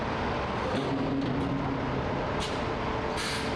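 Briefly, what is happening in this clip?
Semi-truck diesel engine running as the tractor-trailer with a shipping container manoeuvres.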